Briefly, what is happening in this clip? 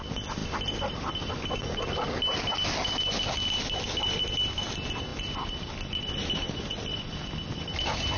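A small bell on a hunting dog's collar tinkling as the dog works through the brush, with stretches of louder rustling through dry grass and scrub.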